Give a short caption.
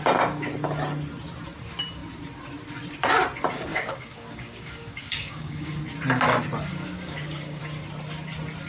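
Chef's knife chopping spring onions on a plastic cutting board.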